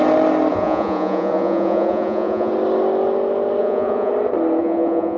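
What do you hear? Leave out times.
Two high-powered cars running at full throttle, the BMW M6's tuned twin-turbo V8 together with an Audi RS6 Avant, engine notes climbing steadily as they accelerate.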